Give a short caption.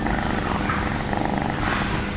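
Kitten purring faintly and steadily while being petted.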